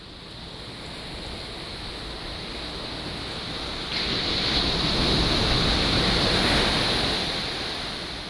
午沙港, Beigan Township - Small port
Small port, Small village, Sound of the waves